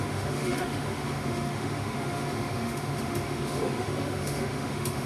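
Steady mechanical hum of commercial kitchen ventilation, with a few faint clicks.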